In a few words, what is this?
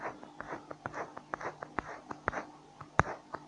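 clicks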